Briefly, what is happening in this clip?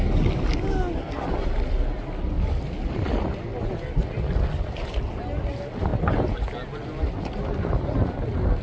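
Wind buffeting the microphone over choppy sea.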